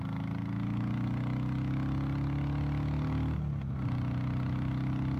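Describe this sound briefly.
Royal Enfield Classic 350's 349 cc single-cylinder engine pulling on the road, fitted with a DNA Stage 2 performance air filter that gives it a bassier tone.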